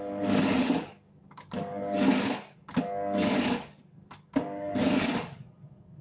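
Electric mixer-grinder (mixie) pulsed four times, each burst about a second long with short pauses between: the motor whirs up and soaked jowar (sorghum) grains rattle and churn in the small steel jar as they are broken coarsely.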